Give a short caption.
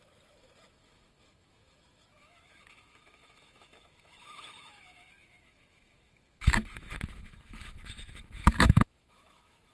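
Radio-controlled rock crawler's electric motor and geared drivetrain whining faintly as it crawls over granite, with small scrapes and knocks of tyres on rock.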